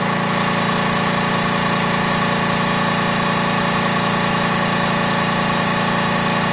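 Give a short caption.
ROK 10925 oil-less 'ultra quiet' air compressor (0.65 HP, 1400 RPM motor) running steadily, a continuous even hum that does not change in pitch. It has kicked on at its 85 PSI cut-in and is refilling its small tank.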